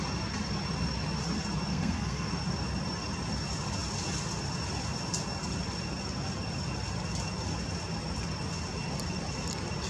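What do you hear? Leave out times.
Steady outdoor background: a continuous low rumble with a thin high-pitched whine held on top.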